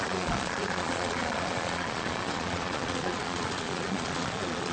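HO-scale model trains, a Roco ÖBB Railjet and a Liliput WESTbahn KISS, running past on the layout track: a steady whir and rattle of wheels on the rails.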